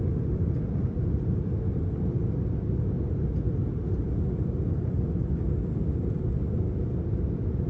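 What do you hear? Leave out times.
Steady deep roar of engine and airflow noise inside the cabin of an Airbus A321 airliner in flight, unchanging in level.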